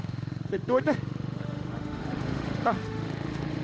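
A motorcycle engine running steadily at idle with a rapid even pulse, growing slightly louder toward the end, under brief talk.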